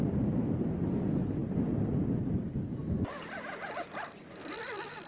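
Wind buffeting a camera microphone, a loud rumble that starts after a brief silence and stops suddenly about three seconds in. Then quieter wind with wavering, voice-like pitched sounds.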